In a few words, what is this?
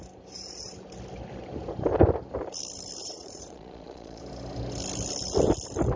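fishing reel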